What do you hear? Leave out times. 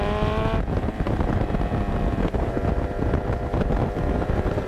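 Suzuki GSX-R sportbike engine heard from on board under acceleration.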